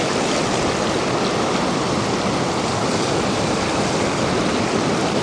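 Ocean surf washing over and around a rock shelf: a steady, even rush of breaking waves and wash.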